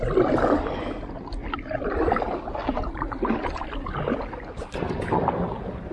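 Kayak paddle strokes in the water, with water sloshing around the hull, a swell of splashing roughly every second and a half. Near the end the kayak runs in to the shallows of a sandy beach, where small waves lap against the bow.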